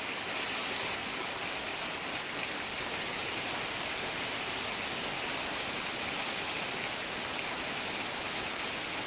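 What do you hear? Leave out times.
Steady rain falling on leaves and a house roof, with runoff dripping from the eaves: an even hiss of water.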